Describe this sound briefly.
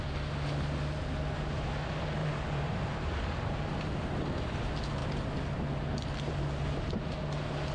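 Fishing boat's engine running steadily under way, a constant low hum, with wind and water rushing past the hull.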